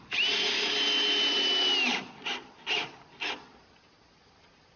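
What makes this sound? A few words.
power drill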